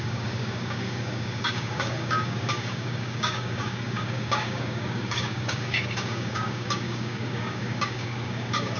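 Metal spatulas clicking and scraping on a hibachi griddle as the cook stirs and chops food, with the food sizzling. A steady low hum runs underneath.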